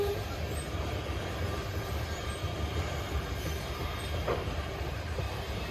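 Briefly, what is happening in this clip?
Long manifest freight train rolling past: a steady low rumble of steel wheels on rail, with brief faint wheel squeals now and then.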